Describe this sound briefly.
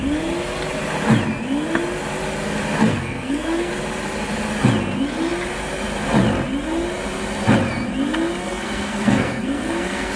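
Stiga single-stage electric snow thrower running while it clears snow.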